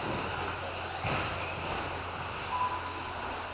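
Electric RC short-course trucks racing on an indoor off-road track: a steady hum and noise of motors and tyres, with a sharp knock about a second in and short steady beeps near the end.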